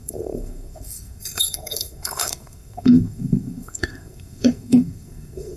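Fountain pen caps being taken off and the pens handled and laid on a cork mat: a scattering of small clicks and taps, the loudest about three seconds in.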